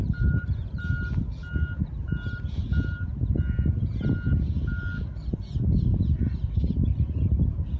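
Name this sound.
reversing alarm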